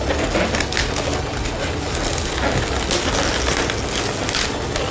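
Latex modelling balloons being handled and rubbed together, a crinkly rustle with a few scattered sharp clicks.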